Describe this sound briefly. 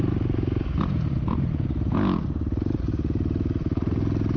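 Yamaha dirt bike engine running at a steady cruising speed on pavement.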